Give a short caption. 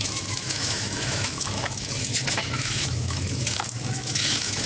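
Hands crushing clumps of compacted sand, a dense run of gritty crunches and crackles as the clumps break and the grains grind together. A steady low hum runs underneath.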